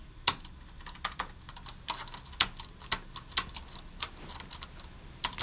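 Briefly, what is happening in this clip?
Typing on a low-profile computer keyboard: irregular key clicks, a few louder keystrokes standing out among them.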